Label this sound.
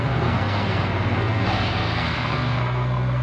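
diesel engine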